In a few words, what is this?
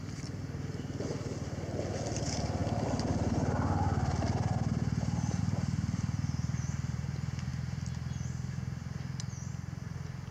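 vehicle engine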